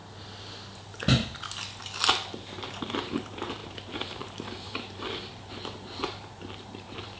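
A bite into a crispy coated chicken piece about a second in, a second crunch a second later, then close-up chewing with small crunches.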